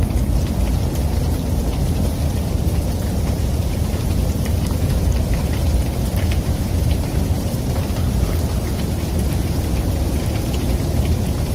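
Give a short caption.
Freezing rain of an ice storm falling steadily, with many small sharp ticks of drops hitting hard surfaces, over a low steady rumble.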